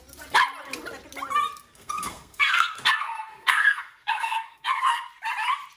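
Small puppy barking at a man at its feet: a rapid string of high-pitched yaps, settling into a steady run of about two barks a second from about two and a half seconds in.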